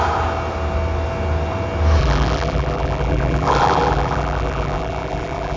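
A man's deep breathing during a held stretch, with breaths drawn in through the nose: three breaths about two seconds apart, over a faint steady hum.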